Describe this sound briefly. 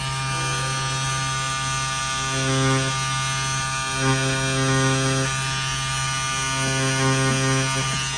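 Hummingbird Bronc V1 wireless rotary tattoo pen, its Maxon motor running with a steady hum while a 13-round shader needle pulls lines in silicone practice skin.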